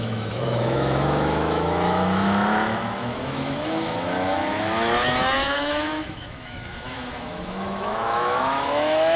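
Sports cars accelerating one after another through a corner, first a Lamborghini Countach's V12 and then Ferraris, each engine note rising in pitch as the car pulls away. The loudest moment, a brief rushing burst, comes about five and a half seconds in as the white Ferrari goes by.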